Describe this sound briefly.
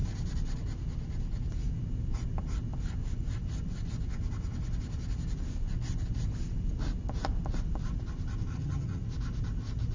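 A drawing tool scratching back and forth on paper as a picture is colored in, in stretches of strokes broken by short pauses, over a steady low hum.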